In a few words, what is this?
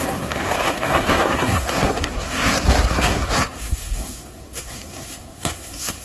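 rustling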